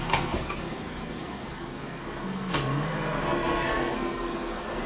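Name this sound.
clicks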